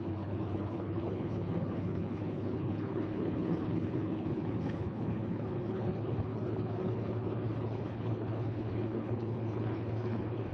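Steady road and engine noise heard inside a car's cabin at highway speed, with a low, even hum throughout.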